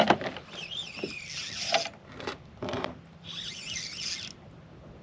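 Spinning reel being wound in short spells while a hooked flathead pulls against the bent rod. A sharp knock comes right at the start.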